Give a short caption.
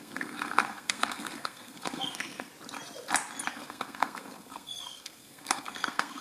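Dog eating dry kibble from a stainless steel bowl: irregular crunching and sharp clicks as it bites and chews the pellets.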